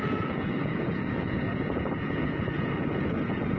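Motorcycle engine running steadily while riding along, with wind noise on the microphone.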